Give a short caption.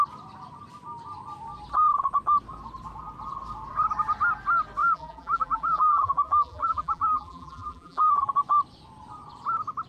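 Local zebra dove (perkutut) cooing in full voice.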